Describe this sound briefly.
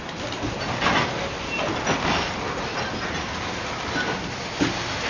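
Loaded Norfolk Southern covered hopper cars rolling past on the rails: a steady rumble of steel wheels on track, broken by a few sharp clanks at irregular intervals.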